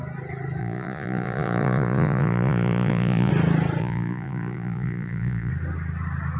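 Tracked excavator's diesel engine running under load as the bucket digs. The engine note swells to its loudest about two and a half seconds in, then settles to a steady run.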